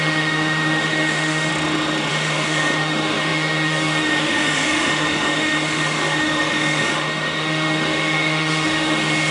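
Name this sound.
spindle sander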